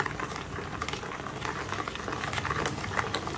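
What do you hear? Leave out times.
Wire balloon whisk beating a thin egg batter by hand in a bowl: a rapid, irregular clatter of clicks as the wires strike the sides of the bowl.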